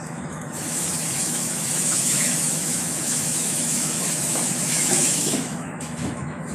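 A steady hiss, starting about half a second in and stopping abruptly about five seconds later.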